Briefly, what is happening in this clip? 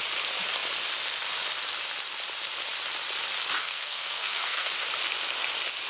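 Chunks of meat sizzling and frying steadily on a hot steel disc pan over a campfire, with a wooden spatula stirring them now and then.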